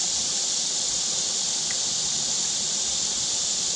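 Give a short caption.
Steady, high-pitched chorus of insects, unbroken and even in level.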